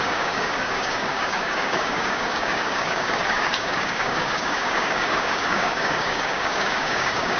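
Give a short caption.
Steady rain: an even hiss, with scattered single drops ticking through it.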